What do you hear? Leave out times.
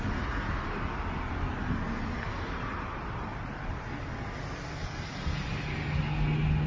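Car driving slowly in busy street traffic: steady road and traffic noise.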